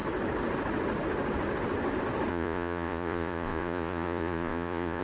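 Steady background noise of the recording room, an even hiss and rumble with no distinct events.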